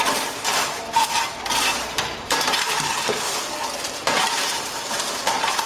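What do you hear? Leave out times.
Popped popcorn being scooped and pushed around with a paper bag on a popcorn machine's stainless-steel tray: dry rustling and crunching, with the paper scraping on the metal, in uneven bursts.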